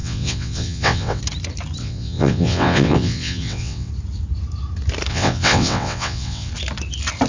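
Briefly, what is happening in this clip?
Wire-mesh crab trap being handled and baited with fish: irregular clicks and rattles of the metal frame and netting.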